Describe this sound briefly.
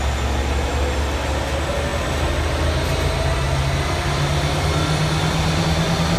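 Cabin sound of a Blue Bird Ultra LF CNG bus under way, its Cummins Westport B Gas Plus natural-gas engine and Allison B300R automatic transmission running with a low hum and a whine that rises in pitch as the bus accelerates.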